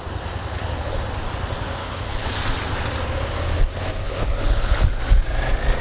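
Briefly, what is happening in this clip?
Wind buffeting a helmet-mounted microphone on a moving Suzuki SFV650 Gladius, with the bike's V-twin engine underneath.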